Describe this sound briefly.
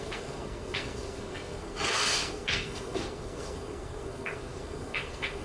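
Chalk writing on a blackboard: a scatter of short taps and clicks.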